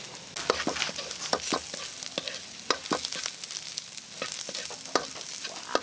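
A metal spatula scrapes and knocks against a metal wok as dried shrimp and onion are sautéed, with the oil sizzling underneath. The sharp, irregular clinks of the spatula start a little under a second in.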